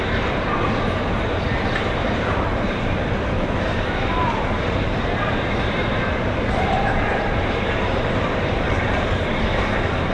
on a small staircase on the roof of the shopping mall, church bells, balkan orchestra in the pedestrian zone
the city, the country & me: september 27, 2013
Frankfurt, Germany, 27 September, 16:28